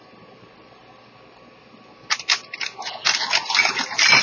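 A few sharp clicks, then about a second and a half of dense scratchy clicking and rattling that stops abruptly: hand-handling noise from a small glass bottle being picked up and worked over a watch dial close to the microphone.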